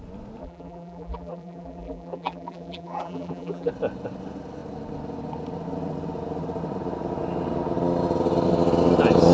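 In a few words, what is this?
vehicle engine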